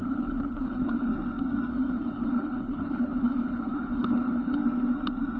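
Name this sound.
motor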